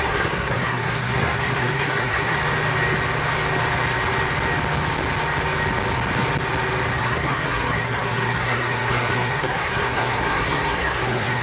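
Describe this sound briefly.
Florida East Coast freight train's diesel locomotives running steadily under power, heard from a vehicle pacing alongside, with road noise mixed into a constant drone.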